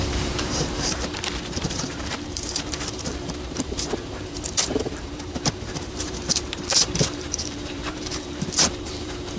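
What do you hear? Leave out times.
A machete prying and cutting at a thin plywood ceiling sheet.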